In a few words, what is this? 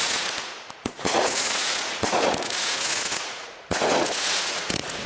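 fireworks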